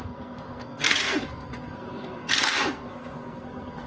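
Air impact wrench fired in two short bursts, about a second and a half apart, each trailing off as it spins down: it is loosening the bolts of a transmission's rear cover.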